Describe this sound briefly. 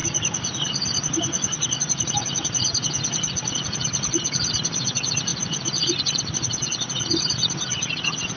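Steady high-pitched insect drone, with short bird chirps scattered throughout.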